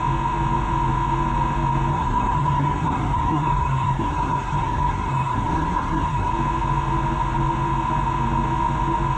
Malinowa, Sasino, Polska - water pump
sound of a water pump installed in a well delivering water to a sprinkler system. (roland r-07)
województwo pomorskie, Polska, 23 August 2020, 10:24